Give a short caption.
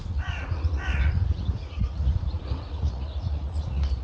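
Wind rumbling on the microphone outdoors.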